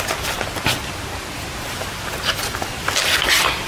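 Paper handling on a handmade journal: faint rustles and light taps as a card is pushed into a paper pocket, then a cluster of rustling about three seconds in as a page is turned.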